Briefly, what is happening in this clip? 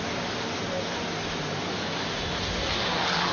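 Touring race car engines heard through a television speaker.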